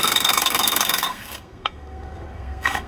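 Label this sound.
impact wrench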